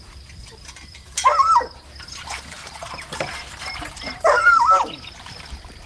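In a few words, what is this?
dog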